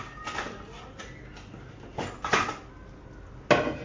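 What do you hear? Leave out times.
Crockery and cutlery clattering at a kitchen sink: irregular clinks and knocks as plates and utensils are picked up and set down, a dozen or so strokes spaced unevenly.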